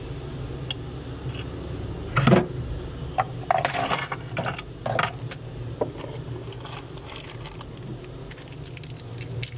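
Light clicks and clatter of small hard objects being handled on a work table, the loudest about two and a half seconds in and a cluster of them a second later, with lighter ticks near the end, over a steady low hum.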